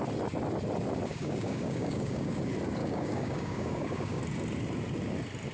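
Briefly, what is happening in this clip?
Motorcycle running along a road, its engine mixed with wind rumbling on the phone's microphone while riding.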